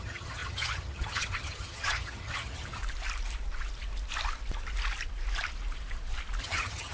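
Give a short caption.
Water bubbling and trickling, with many irregular small splashes and pops over a steady low hum.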